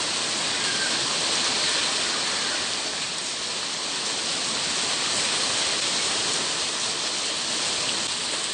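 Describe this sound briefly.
Heavy rain pouring onto wet paving, a steady even hiss.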